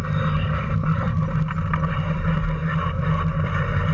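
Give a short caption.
Electric motor and drivetrain of a small Power Racing Series ride-on race car running steadily at speed, heard from on board the car as a continuous, nearly unchanging hum.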